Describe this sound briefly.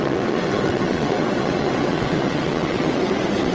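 Loaded car-carrier freight wagons rolling past: a loud, steady rumble of steel wheels on rail.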